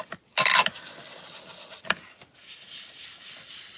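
A short, loud scuffing noise about half a second in, then faint, soft rubbing of a domed-top foam ink blending tool being inked on the pad and swept across cardstock.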